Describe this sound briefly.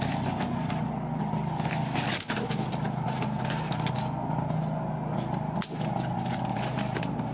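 Mangrove branches and leaves being handled and stripped by hand: leafy rustling with irregular sharp snaps and crackles of twigs breaking, over a steady low background hum.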